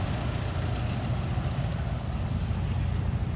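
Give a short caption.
Single-engine Cessna's piston engine and propeller running steadily at low taxi power, an even low drone.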